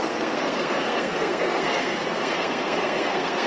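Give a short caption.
Airbus A380's four jet engines running at taxi power as the airliner taxis past.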